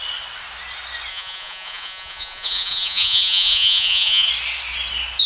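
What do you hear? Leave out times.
Birdsong.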